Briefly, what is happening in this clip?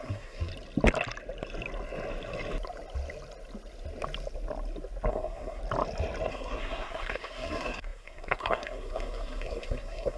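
Muffled churning and gurgling of water heard underwater as people swim close by.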